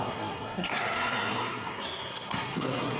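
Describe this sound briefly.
Badminton rally.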